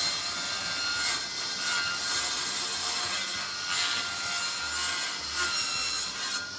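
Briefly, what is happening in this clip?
Table saw ripping plywood.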